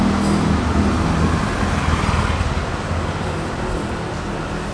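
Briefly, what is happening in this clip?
Road traffic: a motor vehicle's engine passes and fades away.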